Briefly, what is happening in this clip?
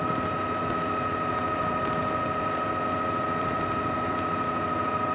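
Steady helicopter noise heard from on board: a constant high whine over an even rushing hiss.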